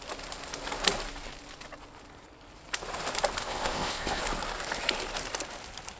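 Rustling and crunching in forest litter, with a sharp twig snap about half a second in. From about two and a half seconds in comes a longer, denser stretch of crackly rustling as a bundle of dry grass and birch-bark tinder is handled.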